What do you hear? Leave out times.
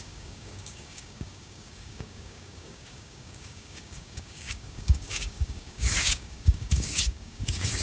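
Hands rubbing and swishing close to the microphone.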